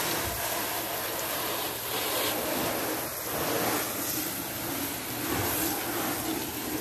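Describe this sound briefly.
Garden hose spray nozzle spraying water onto a car in a steady hiss, rinsing it down with water.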